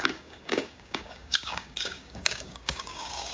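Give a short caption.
Shaved and refrozen ice being chewed: a dense, continuous run of sharp crunches and crackles as the ice breaks between the teeth.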